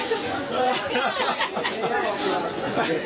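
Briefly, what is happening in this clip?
Several people talking at once in excited chatter, voices overlapping.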